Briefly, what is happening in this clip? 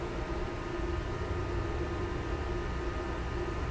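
Axpert-type 3 kVA hybrid inverter running on battery power under load, heard from about three metres away through a closed door: a steady hum with a few held tones over a noisy bed.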